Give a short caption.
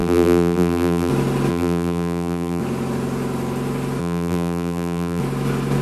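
1.6-litre Mazda Miata inline-four idling just after a cold start, through a Flowmaster DBX muffler.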